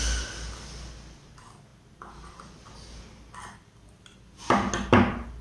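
Handling noise on a tabletop: a few faint clicks, then a quick cluster of louder knocks and clatter about five seconds in, as a screwdriver tester and a plug are handled and put down.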